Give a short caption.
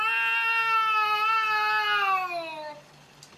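Domestic cats caterwauling at each other in an aggressive standoff: long, drawn-out, wavering yowls that rise and fall in pitch, coming in a run of separate calls that grow louder and closer together.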